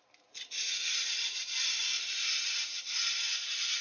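Clockwork wind-up robot toy running on its spring after being wound through its pencil-sharpener key: a steady, high-pitched whir of the little gear train and walking mechanism. It starts under a second in, just after a couple of soft clicks.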